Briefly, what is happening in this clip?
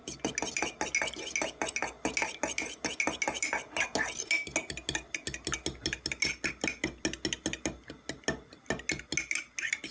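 A metal fork beats two raw eggs in a ceramic mug, clinking against the mug in quick, regular strokes. A few separate taps come first.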